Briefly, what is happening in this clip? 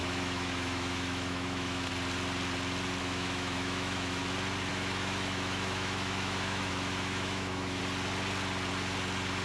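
Briggs & Stratton Quantum single-cylinder four-stroke engine on a Toro Recycler lawn mower running steadily after a carburetor cleaning.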